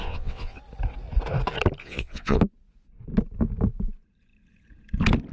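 Pool water splashing and sloshing close around a camera held at the water's surface, in uneven bursts, with gurgling as it dips under. The splashing drops away briefly about four seconds in, then one more burst near the end.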